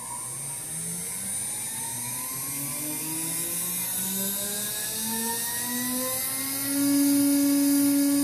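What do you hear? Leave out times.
CNC router spindle motor spinning up.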